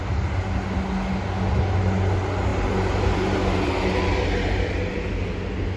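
South Western Railway Class 444 electric multiple unit arriving into the platform: a steady hum and the rumble of wheels on the rails as the coaches pass close by, a little louder from about one and a half to three and a half seconds in.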